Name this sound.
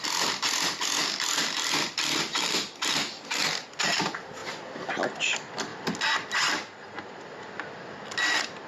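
impact driver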